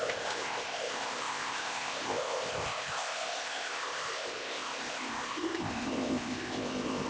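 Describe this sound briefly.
Steady rush of flowing stream water, an even hiss with no let-up.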